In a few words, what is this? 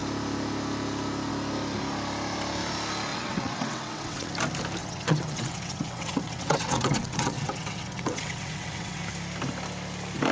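generator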